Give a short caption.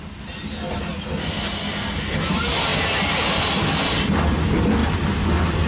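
Steam hissing inside the cab of a WP-class Pacific steam locomotive.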